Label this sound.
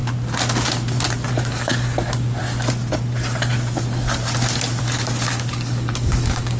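paper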